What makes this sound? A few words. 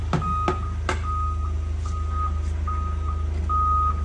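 reversing alarm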